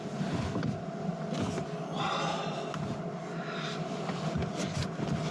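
Steady hum of the in-car fridge and the just-started heater running. Rustling of bedding and a few knocks as a person shifts and sits up on a bed inside a car.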